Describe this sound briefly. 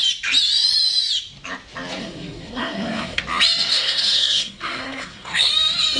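Piglet screaming in distress while held up by its hind legs and injected.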